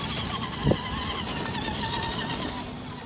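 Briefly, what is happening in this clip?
Whine of an RGT EX86100 RC rock crawler's electric motor and gearing as it crawls over brush and grass, a thin tone that wavers up and down in pitch as the load changes.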